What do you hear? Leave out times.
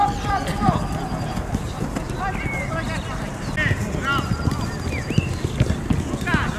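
Footballs being dribbled on artificial turf: many light, irregular knocks of foot-on-ball touches and footsteps, with young players' voices calling now and then.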